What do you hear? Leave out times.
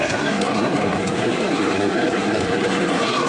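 Pillar drill motor running with a steady hum as a 35 mm Famag Bormax Forstner bit bores down into soft alder, its cutting spitting out curled shavings. The brand-new bit is properly sharp and cuts fast with no pressure on it.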